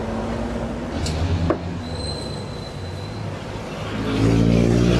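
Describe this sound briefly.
Street traffic.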